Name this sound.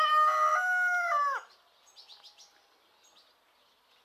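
rooster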